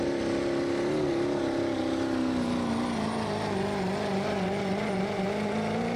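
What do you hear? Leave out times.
Turbocharged Chevrolet Silverado diesel pulling truck at full throttle under load on the sled: a loud, steady engine tone that wavers slightly in pitch.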